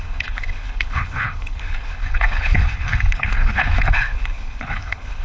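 Mountain bike clattering down a rough dirt trail: irregular clicks and knocks from the bike over a steady low rumble of tyres on the ground and wind on the microphone, a few louder knocks near the middle.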